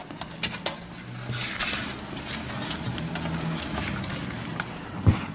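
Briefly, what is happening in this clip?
Handling noise from a power supply's sheet-metal case being moved and turned over by hand: scattered light knocks, clicks and rubbing.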